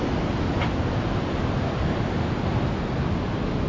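Steady wind rushing on the microphone out at sea, an even noise strongest in the low end, with no engine note or knocks standing out.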